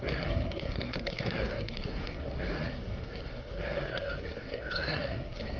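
Cyclocross bike ridden over a bumpy dirt course: a steady rumble of wind and tyre noise on the bike-mounted microphone, with frequent rattling clicks and knocks from the bike.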